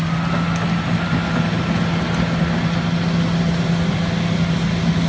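Excavator's diesel engine idling steadily, a constant low hum.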